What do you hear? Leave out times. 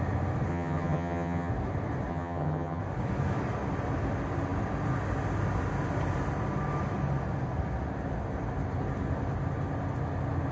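Freightliner semi truck's diesel engine droning steadily at highway cruise inside the cab, mixed with constant tyre and road noise at about 53 mph.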